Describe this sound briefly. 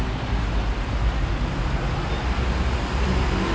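Steady city street traffic noise: a continuous low rumble of cars passing on the street.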